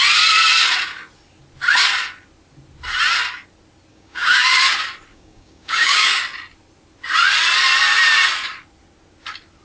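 The two small geared DC motors of a 2WD robot car chassis whining in six short runs, with pauses of about half a second to a second between them, as the car drives, reverses and spins through its programmed moves. The longest run comes near the end.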